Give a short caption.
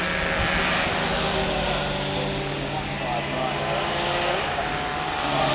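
Several race car engines running on the circuit at once, their notes rising and falling as they accelerate and shift.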